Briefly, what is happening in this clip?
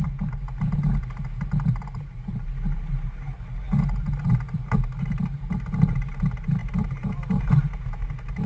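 Wind buffeting the microphone and water rushing along the hull of a C&C Corvette 31 sailboat under way in a chop, as an uneven low rumble.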